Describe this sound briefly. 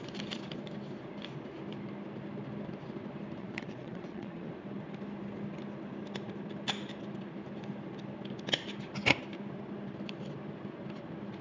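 Sheets of paper being handled at a desk: scattered light rustles and a few sharp clicks.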